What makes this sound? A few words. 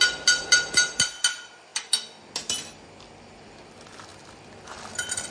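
metal parts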